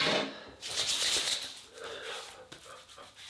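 Hands rubbing aftershave cream over the face and beard: rough rubbing strokes about a second apart, strongest at first and fading after about two seconds.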